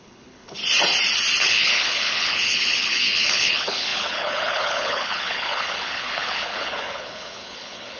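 Instant Pot pressure cooker venting steam through its release valve in a quick release while the soup inside is still under pressure. A loud hiss starts suddenly about a second in, eases after about three seconds and fades toward the end.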